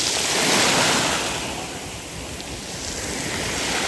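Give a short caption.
Small waves breaking and washing up a shallow shore, the surf swelling and easing a couple of times, with wind on the microphone.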